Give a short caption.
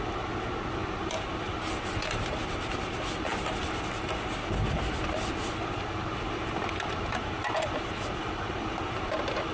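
Scattered light clicks and knocks of parts being handled and fitted on a Honda CR-V's valve cover, over a steady background hum.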